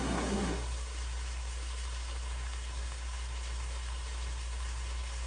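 Steady low electrical mains hum with a faint buzz of evenly spaced overtones above it, picked up through the chamber's microphone and sound system.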